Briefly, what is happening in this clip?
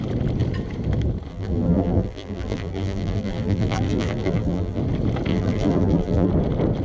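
Mountain bike rolling fast down a rocky singletrack: the tyres crunch and clatter over loose stones and the bike rattles with every bump, in a dense run of clicks and knocks. Wind rushes over the helmet- or chest-mounted action camera's microphone underneath.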